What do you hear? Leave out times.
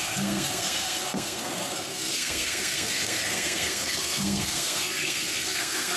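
Water running from a handheld shower spray head onto a dog's wet coat and splashing into the tub, a steady hiss, as the shampoo is rinsed out.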